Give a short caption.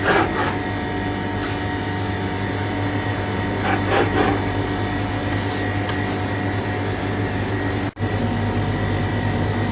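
Steady machine hum with a constant whine, the kind a kitchen fan or air conditioner makes.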